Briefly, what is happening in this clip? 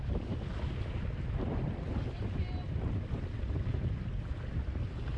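Wind buffeting the microphone in gusts over water rushing and splashing along the hull of an Impulse 26 sailboat under way.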